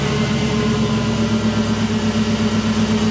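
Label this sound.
car engine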